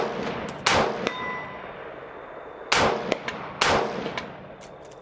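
Four shots from a scoped AR-style semi-automatic rifle, fired as two pairs about a second apart. Each shot is followed a moment later by the faint clang of the bullet striking a steel plate at 100 yards.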